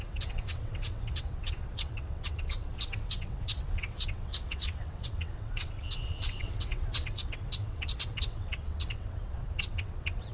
Montreal: Parc Rene Levesque (Lachine) - Parc Rene Levesque (Lachine)
equipment used: Olympus LS-10 & OKM Binaurals
birds singing at Parc Rene Levesque on the Lachine Canal